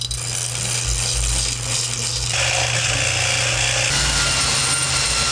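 An electric motor rigged as a homemade bench grinder runs with a steady hum. About two and a half seconds in, a drill bit is held against its small grinding stone, giving a harsh rasp. For the last couple of seconds a corded electric drill whines as it bores into steel.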